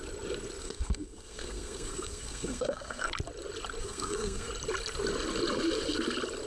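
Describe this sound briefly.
Muffled underwater sound from a camera held under the sea: a low rumble of moving water with gurgling and a few sharp knocks.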